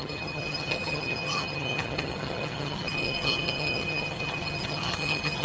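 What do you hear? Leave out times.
Miniature 10¼-inch gauge steam train running, heard from a carriage behind the locomotive: a steady rumble of wheels on rail, with high-pitched wheel squeal coming and going as the train rounds a curve.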